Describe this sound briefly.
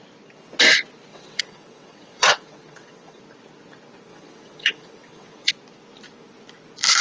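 Seafood eating sounds: irregular sharp crackles and snaps as a cooked shrimp is peeled by hand and eaten.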